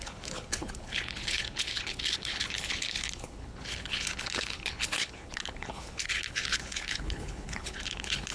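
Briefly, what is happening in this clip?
A domestic cat crunching dry kibble, in bouts of rapid crisp crunches with short pauses between them.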